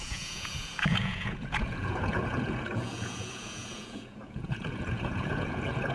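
Scuba diver breathing through a regulator, heard underwater on the camera's audio: hissing inhalations alternating with the low gurgle of exhaled bubbles.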